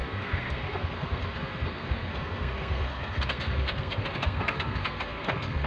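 A steady low engine-like rumble, with a run of light clicks in the second half.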